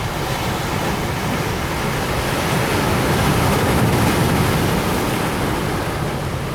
紅毛港遊憩區, Xinfeng Township - in the beach
in the beach, Seawater high tide time, sound of the waves
Zoom H2n MS+XY